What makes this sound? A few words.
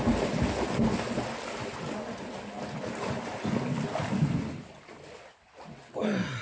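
pool splashing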